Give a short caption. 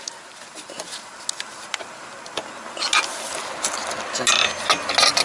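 Scattered metal clicks and knocks of a screwdriver and gloved hands working at the stuck cast gearbox cover of a Kobashi rotary tiller, which will not come open at one spot.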